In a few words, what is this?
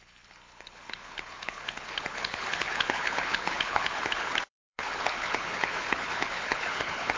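applause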